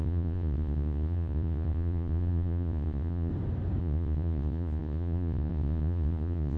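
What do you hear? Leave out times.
Steady low rumble of a car driving, engine and road noise running evenly without change.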